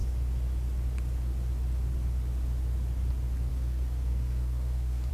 Berlin Wall of Sound, former road to checkpoint Drewitz 120909